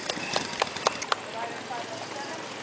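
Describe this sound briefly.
A horse's hoofbeats at a walk.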